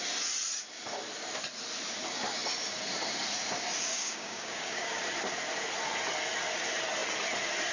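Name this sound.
steam locomotive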